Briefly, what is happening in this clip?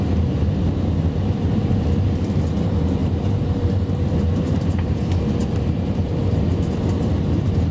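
Airbus A320 cabin noise heard over the wing: a steady rumble of the engines and rushing air through the final approach and the landing.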